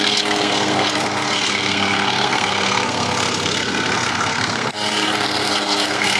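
Antonov An-2 biplane's nine-cylinder radial piston engine and propeller running loud and steady on a low pass. The sound breaks off abruptly about five seconds in and picks up again with another An-2 passing the same way.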